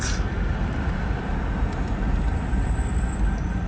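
Steady low rumble of a motor vehicle and road noise, with a short hiss a little under half a second in.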